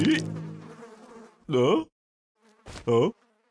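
A drum roll ends in a crash right at the start, ringing off over about a second, then two short hummed vocal grunts follow, about a second apart.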